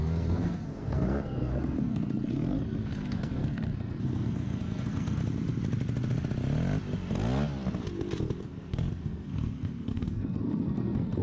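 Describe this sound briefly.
Trials motorcycle engines idling and blipped in short, sharp revs several times, with clattering knocks of the bikes on rock and dirt.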